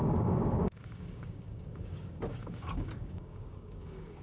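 Car cabin noise while driving: a steady low road rumble that cuts off abruptly about a second in, giving way to a much quieter low engine hum with a few faint clicks.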